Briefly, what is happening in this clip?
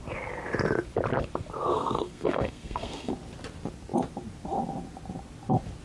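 Close-miked mouth sounds of sucking and slurping a blue liquid or jelly dessert from a small round container: irregular wet slurps, smacks and gulps.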